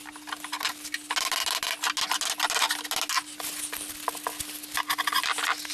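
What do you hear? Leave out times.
Fine-toothed hand pull saw rasping back and forth in stretches of short strokes as it trims wooden dowels flush with a wooden handle.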